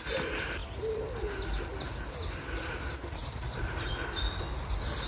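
Garden songbirds singing: many short high chirps and whistles, with a quick trill about three seconds in, over a low steady rumble.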